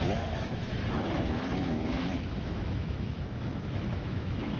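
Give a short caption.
Motocross dirt bike engine revving up and down as the bike is ridden around a dirt track, with wind and ground noise from the onboard camera.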